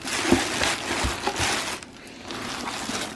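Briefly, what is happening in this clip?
Thin plastic wrapping crinkling and rustling in irregular bursts as a handbag is pulled free of it.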